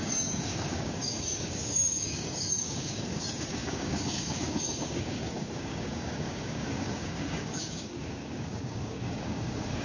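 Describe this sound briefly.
Freight train cars rolling past on the Florida East Coast Railway main line, a steady rumble of steel wheels on rail.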